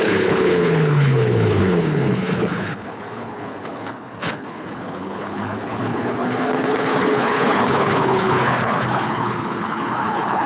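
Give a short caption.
A 1999 BMW 323is's 2.5-litre straight-six, heard from behind at the exhaust, revved in repeated quick blips, each rising and falling in pitch.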